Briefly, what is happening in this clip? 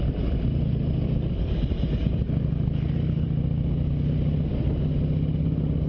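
Harley-Davidson V-twin engine running steadily under way at road speed, its note wavering slightly with the throttle, with heavy wind rush on the microphone.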